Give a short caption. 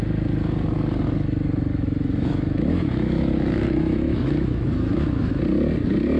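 Dirt bike engine running on a trail ride, its pitch rising and falling repeatedly as the throttle is opened and eased off.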